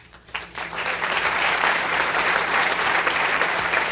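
Audience applauding: a few scattered claps that swell within the first second into steady, full applause.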